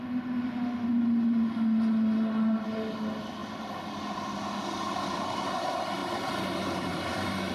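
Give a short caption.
A Class 158 diesel multiple unit running past.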